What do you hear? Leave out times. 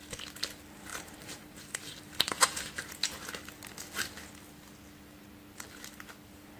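Pink slime squished, stretched and kneaded between fingers close to the microphone, making faint sticky crackles and many small clicks and pops.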